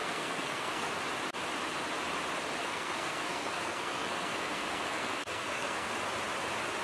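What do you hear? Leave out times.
Steady heavy rain, an even unbroken hiss.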